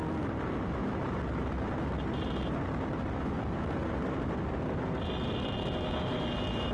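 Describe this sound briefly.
Motorcycle engine pulling away and accelerating up through the gears.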